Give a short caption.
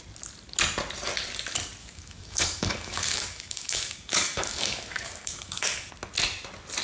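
Hands squeezing and kneading blue clear slime packed with small beads, making a dense run of crackling, popping clicks and squelches.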